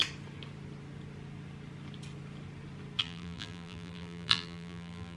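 Close-miked eating of shelled seafood with sauce: about three sharp, short wet clicks of the mouth and food, with a few fainter ones, over a steady low background hum.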